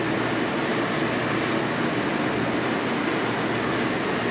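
Steady rushing noise, even and unbroken, with no distinct events in it.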